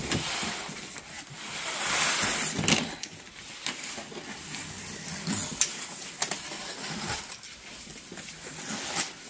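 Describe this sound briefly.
Items and their packaging being rummaged through and handled: irregular rustling, crinkling and light knocking.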